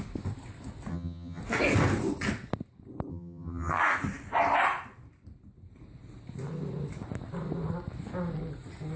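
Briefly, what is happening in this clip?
A litter of seven-week-old puppies barking and whimpering while they tug at and chew raw chicken backs, with paws scuffling on the wooden floor.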